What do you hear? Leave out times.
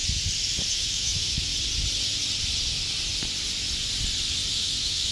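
A dense, steady chorus of chirping from a huge flock of sparrows gathered in acacia trees at their evening roost.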